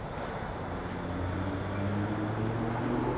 a courier loading parcels into InPost pickup compartments. he's working in a hurry. you can hear him slamming the doors of the compartments. traffic and people leaving the store as well as purchasing fruit on the stand nearby. (roland r-08)